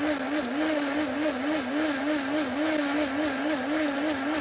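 Personal blender motor running steadily, grinding tomatoes, ginger and garlic into a wet paste. Its hum wavers up and down in pitch about four times a second.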